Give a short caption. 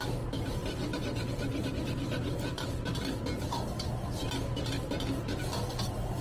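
Long metal ladle scraping and knocking against an iron wok in many quick, irregular strokes as noodles and vegetables are stir-fried and tossed.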